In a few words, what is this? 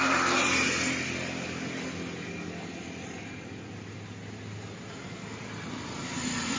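shovel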